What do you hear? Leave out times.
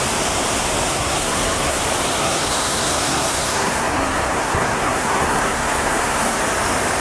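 Revson Fountain's row of water jets splashing down into its basin: a steady rush of falling water.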